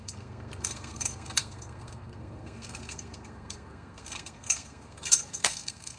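Metal chain clinking and clicking on a hand-operated tripod fence-post puller as it is worked to pull a concrete-set post. A few sharper metal knocks come near the end, over a steady low hum.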